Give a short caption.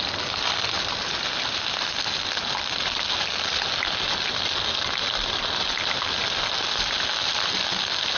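Chicken wings sizzling and crackling in hot oil in a frying pan, a dense hiss with constant fine pops.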